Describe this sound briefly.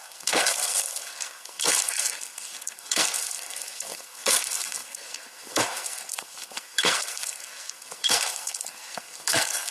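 Heavy forged felling axe (1850 g head on a 75 cm handle) chopping into the base of a dead standing tree.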